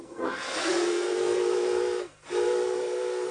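Brass steam whistle on the funnel of the small steamship SS James Goodwin blowing two blasts of about a second and a half each, with a brief break between. It opens with a rush of steam hiss before the tone sounds, and each blast holds several pitches at once.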